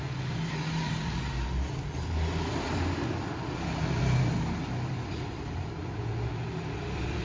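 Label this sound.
background rumble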